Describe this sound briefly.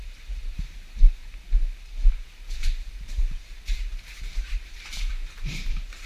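Footsteps on an icy, gravelly rock path.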